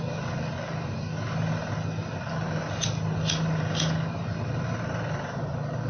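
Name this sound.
lighter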